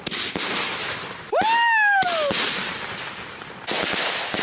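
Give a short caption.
Yggdrasil Z consumer fireworks fan battery firing. It gives a series of sudden sharp shots, each fading into crackle.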